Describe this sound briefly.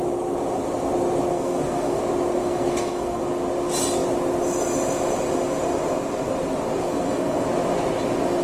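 Shinano Railway 115 series three-car electric train moving slowly along a station platform, with a steady hum of several tones from the train.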